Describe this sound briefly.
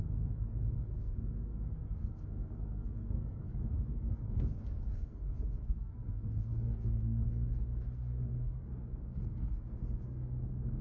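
Steady low rumble of a car driving along city streets, engine and tyre noise heard from inside the cabin, with a few faint clicks here and there.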